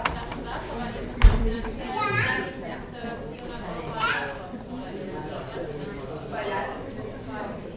cologne, körnerstraße, cafe sehnsucht
inside cafe sehnsucht on an afternoon - busy talking, steps and coffe machine sounds, a child
soundmap nrw - social ambiences and topographic field recordings